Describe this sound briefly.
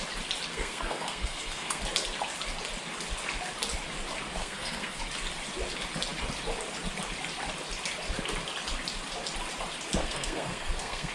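Steady rain: an even hiss with many scattered, irregular drop ticks.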